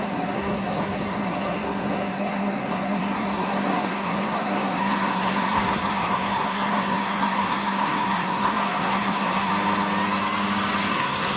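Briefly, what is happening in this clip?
Machine tool's variable-speed electric motor and belt-driven spindle running steadily with a high whine at about 1,200 rpm.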